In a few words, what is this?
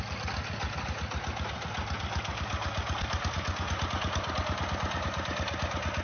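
tractor engine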